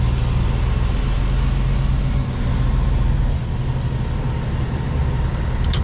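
Mercedes-Benz Actros truck's diesel engine running low and steady, heard inside the cab as the truck pulls out and turns. Near the end a turn indicator starts ticking, about three clicks a second.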